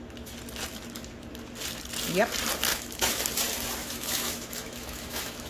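Clear plastic outer wrapping of a snack multipack crinkling as it is handled in the hand, in a run of crackles mostly between about one and a half and four and a half seconds in.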